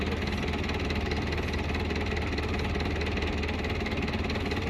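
Belarus tractor's diesel engine running steadily, driving a wheat thresher.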